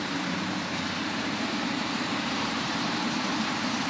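Steady city street traffic noise with a constant low engine hum.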